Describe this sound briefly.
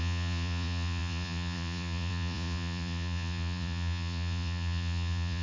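Avro Lancaster's Merlin V-12 engines on a ground run: a steady low throb of an engine already idling.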